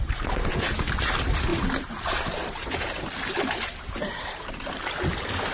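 Sea water sloshing and lapping against a small outrigger boat, with a low rumble throughout and one sharp knock about half a second in.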